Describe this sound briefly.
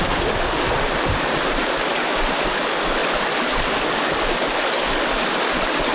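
Shallow creek water running over stones in a steady rush, with a few faint sharp ticks now and then.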